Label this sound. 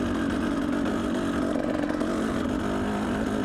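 dirt bike engine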